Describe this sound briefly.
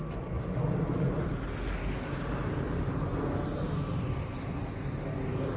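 Road traffic.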